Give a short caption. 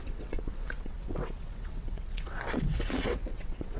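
Close-miked eating sounds of soft whipped-cream cake taken by the spoonful.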